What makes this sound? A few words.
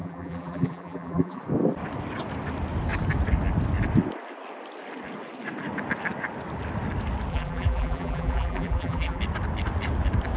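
duck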